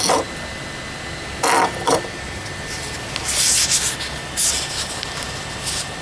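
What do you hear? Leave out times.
Handling noise: scattered short rubs and scrapes as a 3D-printed figurine is handled and set down.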